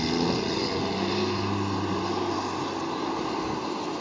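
Diesel semi-truck engine running at low speed as the truck maneuvers, a steady drone.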